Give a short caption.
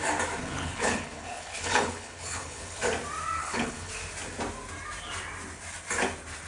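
Steel spatula scraping and tapping against a metal kadai as upma is stirred in it, in irregular scrapes and light clinks.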